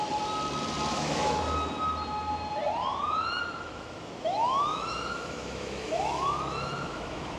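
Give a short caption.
Emergency vehicle siren over street traffic.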